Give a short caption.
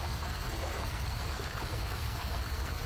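A shallow stream running steadily over stones, a continuous babble of moving water.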